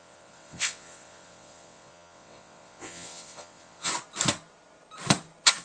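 Handling noise from a cordless drill and a long wood screw being set against a wooden board: a single knock about half a second in, then a few sharp clicks and taps near the end as the screw tip is placed.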